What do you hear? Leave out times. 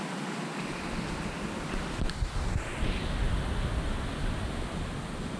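Handling noise from a handheld camera being moved about: a low rumble and rustling on the microphone.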